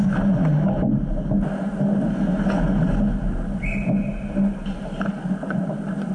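Ice hockey play close to the net: skates scraping and sticks clacking on the ice over a steady low hum, with a short high tone about three and a half seconds in.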